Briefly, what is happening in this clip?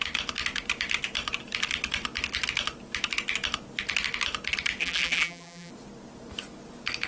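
Typing on a freshly built Keychron Q1 Pro, an aluminium-cased hot-swap mechanical keyboard: rapid clacking keystrokes in quick runs with short pauses.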